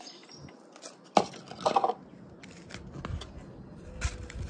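Bowls being set down on a glass-topped table: a sharp knock about one and a half seconds in, a short scrape just after, then a few lighter taps.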